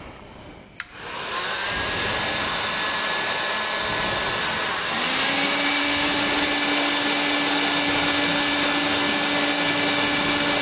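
Electric heat gun blowing hot air onto a kayak's plastic hull to soften it back into shape. It starts about a second in with a steady fan whir, steps up louder with a higher tone about halfway through, and shuts off just before the end.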